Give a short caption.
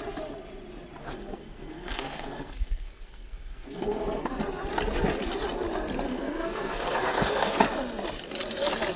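RC rock crawler's 550-size 21-turn electric motor and drivetrain whining, the pitch rising and falling with the throttle as it crawls over rocks.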